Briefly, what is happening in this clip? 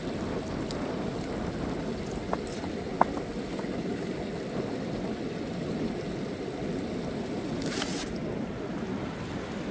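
Ocean surf washing steadily, with a couple of louder rushes of wind or water and a few sharp clicks.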